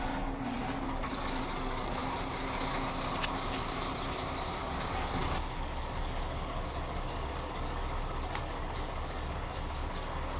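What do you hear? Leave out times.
Scania grab lorry's diesel engine running, heard in several short clips, with the sound changing abruptly at each cut.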